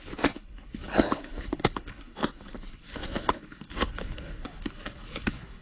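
Irregular sharp clicks and knocks, about one or two a second, of climbers' boots and metal climbing gear striking rock and ice on the ascent.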